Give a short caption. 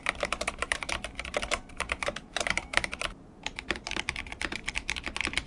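Fast, continuous typing on a stock Drop CTRL mechanical keyboard with unlubricated switches and unmodified stabilizers: a dense clatter of key strikes.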